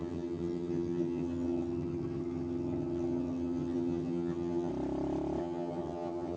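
Honda XR100 four-stroke single-cylinder engine on a converted dirt bike, pulling away from a stop in top gear. The revs sag to a low, labouring point about one and a half seconds in, then climb slowly and steadily as the bike gathers speed.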